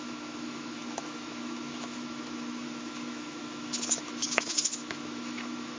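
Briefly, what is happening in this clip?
Small clicks, taps and scratches of metal and plastic parts as the stripped-down body of a Canon PowerShot SX730 HS compact camera is handled and turned over.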